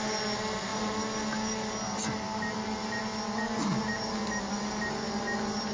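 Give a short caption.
Steady hum of a small multirotor drone hovering overhead, several whining tones held at a nearly even pitch.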